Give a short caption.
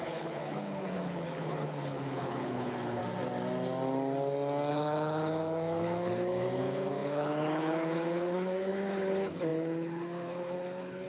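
Super FJ single-seater race cars' engines running hard.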